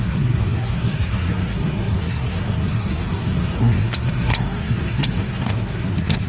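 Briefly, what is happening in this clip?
Outdoor ambience.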